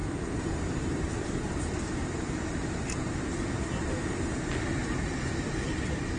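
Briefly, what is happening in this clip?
Steady cabin noise inside a Boeing 747-400 on its landing approach: the rumble of its four turbofan engines and the airflow past the fuselage, heaviest low down.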